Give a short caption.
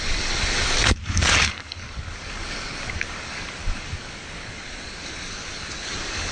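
Rushing whitewater of a big river rapid at high flow, churning around a kayak, with wind on the action-camera microphone.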